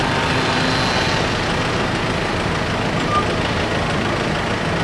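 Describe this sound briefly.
Car engines idling steadily.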